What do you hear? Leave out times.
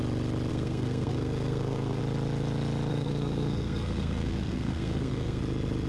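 Ducati Monster 1100 EVO's air-cooled L-twin engine through a Competition Werkes GP slip-on exhaust, running loud and steady as the bike is ridden. Its note rises and falls several times with the throttle.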